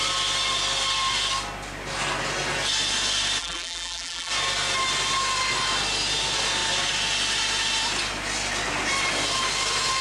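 Sawmill saw cutting timber, a loud dense noise that briefly drops away twice, about one and a half seconds in and again about seven and a half seconds in.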